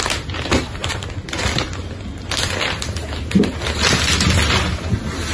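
Irregular crinkling and rustling of a folded zari silk saree being handled and opened out by hand, in a string of short rustles.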